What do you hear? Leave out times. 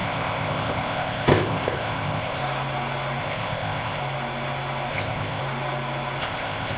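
A steady low hum fills the room throughout.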